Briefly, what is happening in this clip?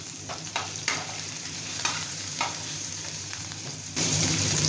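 Ginger-garlic paste sizzling in hot oil in a stainless steel pan.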